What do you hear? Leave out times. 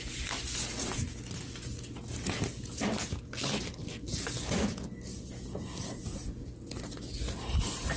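A sheet of white paper being folded by hand and its crease pressed flat against a tabletop: intermittent rustling and crinkling, with a few short, sharper sounds spread through.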